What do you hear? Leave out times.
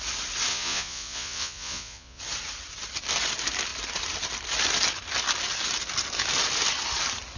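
A sandwich's paper wrapping and a plastic carrier bag being handled and unwrapped: continuous irregular crinkling and crackling.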